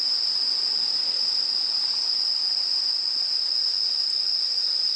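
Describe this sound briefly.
Insects singing in a loud, steady, high-pitched continuous chorus.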